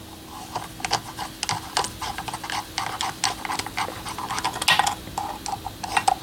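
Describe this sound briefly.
Screwdriver fastening the small screws of the ignition module in the timing cover of a Harley-Davidson Sportster Ironhead engine: light clicks and scrapes of the bit on the screw heads.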